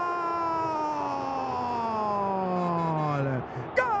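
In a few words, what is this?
commentator voice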